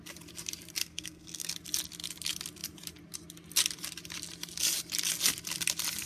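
Foil trading-card pack wrapper being torn open and crinkled by hand: a run of crackling rustles, loudest a little under three and a half seconds in and again around four and a half seconds in.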